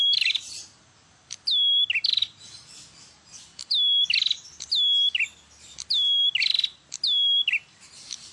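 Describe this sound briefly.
Red-headed prenjak (prenjak kepala merah) calling 'tirr tiirr'.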